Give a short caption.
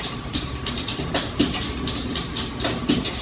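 The spring-driven gear mechanism of a 3D-printed plastic kinetic wall sculpture.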